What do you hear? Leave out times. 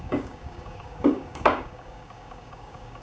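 Copper magnet-wire windings being pried and torn out of a refrigerator compressor's motor stator clamped in a vise. A few sharp snaps and scrapes of wire and tool against the laminated steel core.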